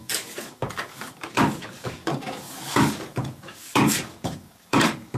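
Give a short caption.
Wooden mallet striking the back of a froe blade set into a wooden block, splitting off roof shingles by hand.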